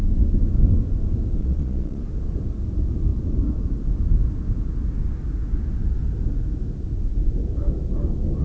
Chapel Fields, Helperthorpe, Malton, UK - moving away thunderstorm ...
moving away thunderstorm ... xlr SASS on tripod to Zoom F6 ... dogs ... ducks ... voices in the background ...
26 June 2020